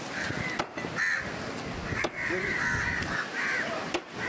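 Three sharp knocks of a heavy knife chopping through a trevally into a wooden cutting block, about a second and a half apart, with crows cawing in the background.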